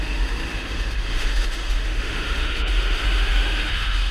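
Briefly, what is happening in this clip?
Kart engine heard from on board, surging and easing off again and again as the throttle is opened on the straights and lifted for the corners, over a constant low rumble from the moving kart.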